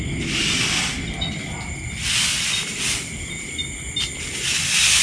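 Night insects, crickets among them, trilling steadily, the high chirring swelling and fading a few times over a low rumble of outdoor noise.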